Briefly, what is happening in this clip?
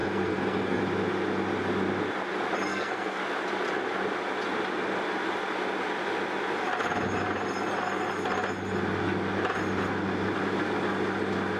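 Truck-mounted borewell drilling rig running as it drills, a loud, steady mechanical din with a low engine hum.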